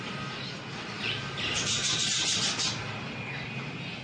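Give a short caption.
A budgerigar bathing in a small bath dish on the cage, flapping its wings in the water.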